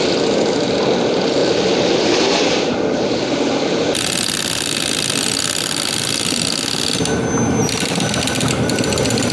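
Cordless drill running against the case of a clock radio. A louder run of about three seconds starts about three and a half seconds in, and after a short pause comes a stretch of rapid clicking near the end.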